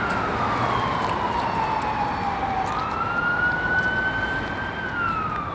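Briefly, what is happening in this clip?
An emergency vehicle siren wailing in slow rising and falling sweeps over steady city street traffic noise.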